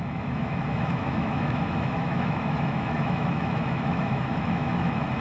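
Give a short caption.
Cabin noise of a Boeing 777-300ER in flight, heard from a window seat beside the wing: the loud, steady drone of the GE90 engines and airflow, with a low hum and several steady tones.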